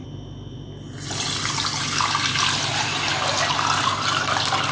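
Milk being poured from a glass bowl into a steel pot of hot butter-and-flour roux, a steady splashing rush that starts about a second in.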